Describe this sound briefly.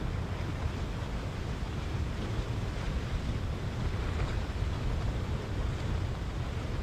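Steady rushing rumble of a basaltic lava river flowing in an open channel, with a few faint clicks, mixed with wind buffeting the microphone.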